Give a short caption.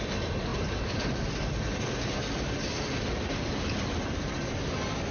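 Freight train cars, gondolas and tank cars, rolling past close by: a steady rumble of steel wheels on the rails.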